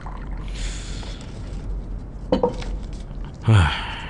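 Tea pouring softly, then a single clink of porcelain about two and a half seconds in. Near the end a man lets out a loud sigh that falls in pitch.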